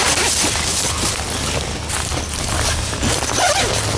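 Heavy-duty tent door zipper being run open, with the nylon door fabric rustling and scraping as it is pulled back, a busy string of short scratchy noises, densest in the first second.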